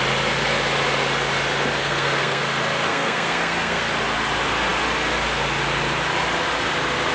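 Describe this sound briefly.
Commercial lawn mower engine running steadily at a constant speed, its pitch and loudness holding even.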